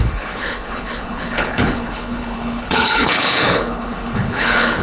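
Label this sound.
knife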